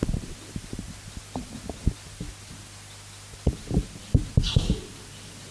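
Handling noise from a lectern microphone being gripped and repositioned on its stand: scattered low thumps and knocks, the loudest a quick cluster of three about four and a half seconds in, over a faint steady low hum.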